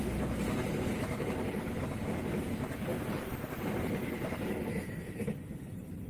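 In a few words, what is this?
train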